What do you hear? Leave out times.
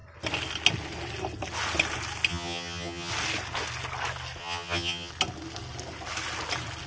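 Water gushing from a hand pump onto chopped vegetables in a bamboo basket, splashing as hands toss and rinse them, with scattered sharp splashes.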